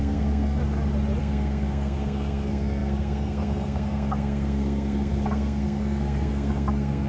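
Cessna 172S Skyhawk SP's four-cylinder Lycoming engine and propeller droning steadily in flight, heard inside the cabin.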